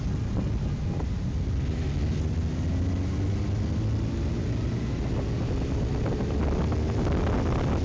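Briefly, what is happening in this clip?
Motorcycle engines in a group ride, running under way with their pitch rising and falling as the bikes speed up and slow down, over a steady low drone.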